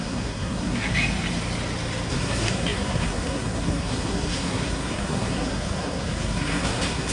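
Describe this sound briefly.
An engine idling steadily, a low even hum, with a few sharp clicks and knocks over it.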